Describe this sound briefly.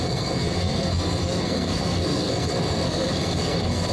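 CO2 laser cutter running a fast vector cut, its stepper motors driving the head and gantry back and forth over the steady hum of the air assist and machine. It runs smoothly, with no thumps of skipped steps.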